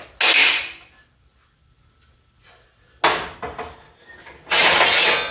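Clanks and scrapes of sheet steel being handled in a manual sheet-metal brake: a sharp clank about half a second in, another a little past three seconds, and a longer scraping clatter near five seconds that leaves the metal ringing.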